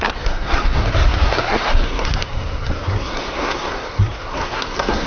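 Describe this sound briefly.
Small waves on a lake lapping and splashing against rocks at the shore, with wind rumbling on the microphone.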